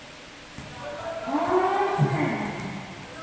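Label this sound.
volleyball game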